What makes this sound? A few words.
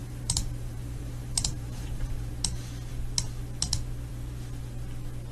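clicks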